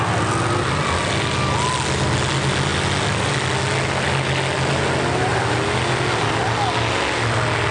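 Demolition derby trucks' engines running with a loud, steady drone, with voices mixed in.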